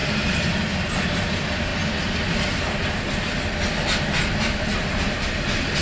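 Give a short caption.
Pan Am Railways freight train 22K rolling by.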